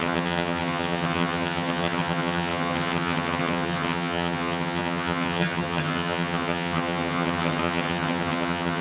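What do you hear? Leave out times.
Small mountain stream rushing over rocks close by, a steady rush of water.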